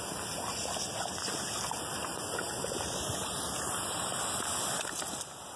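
Pop-up lawn sprinkler heads spraying water: a steady hiss that drops away shortly before the end.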